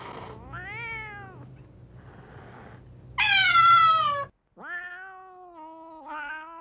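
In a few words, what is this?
cat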